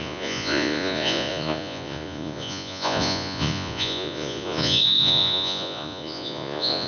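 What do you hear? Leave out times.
Indoor volleyball play in a reverberant sports hall.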